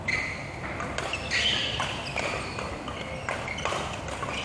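Badminton rally: several sharp racket hits on the shuttlecock, roughly a second apart, with short squeaks of court shoes on the mat.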